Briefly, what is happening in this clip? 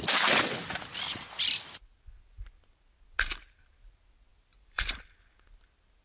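Three shotgun shots fired at doves.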